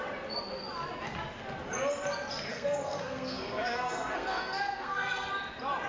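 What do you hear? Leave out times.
A basketball dribbled and bouncing on a hardwood gym floor during play, with voices of players and spectators echoing through a large gym.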